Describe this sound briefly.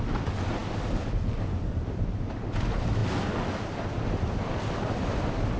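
Surf breaking and washing up the beach in the shallows, with wind buffeting the microphone in a heavy low rumble.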